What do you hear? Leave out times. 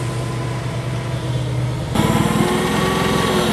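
Engine running.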